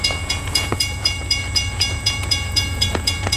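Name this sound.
crossing bell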